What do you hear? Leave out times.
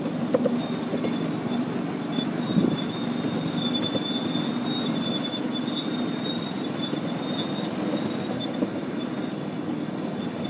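Miniature railway train running on curving track, heard from aboard: a steady rumble of wheels on the rails with a high-pitched, wavering wheel squeal through much of the ride.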